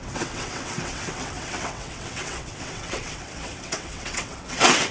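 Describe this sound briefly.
Rustling and scuffing of a nylon dry bag and bedroll fabric being handled and moved.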